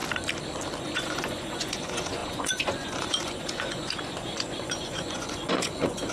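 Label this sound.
chopsticks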